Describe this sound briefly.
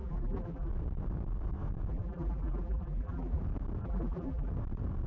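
G-Moto Cross X PRO 125 cc fuel-injected moped running steadily while riding, under a low rumble of wind on the microphone.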